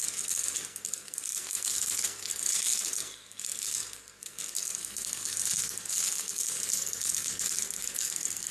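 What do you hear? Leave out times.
Clear plastic bags crinkling and rustling as they are handled, in uneven bursts with short lulls.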